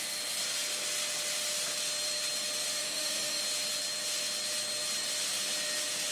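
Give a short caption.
Dirt Devil Power Reach bagless canister vacuum running steadily, a constant motor whine over the rush of suction, as its floor head is worked back and forth over carpet.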